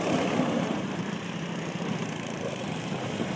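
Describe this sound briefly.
Small youth ATV engine revving up and down as the quad spins donuts on loose dirt, its pitch rising and falling in waves and swelling louder several times.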